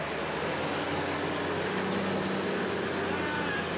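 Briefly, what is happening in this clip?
Toyota Land Cruiser HZJ79's 4.2-litre straight-six diesel revving under load as it tries to drive out of soft sand onto sand ladders, with a loud rush of noise over the engine.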